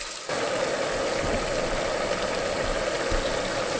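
Battered inland silversides (ghost minnows) deep-frying in hot oil in a fry basket: a steady sizzling that gets suddenly louder and fuller about half a second in.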